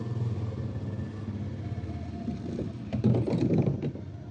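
Toy monster truck rolling along a plastic playground slide, its wheels clattering in a loud burst of rattling clicks about three seconds in.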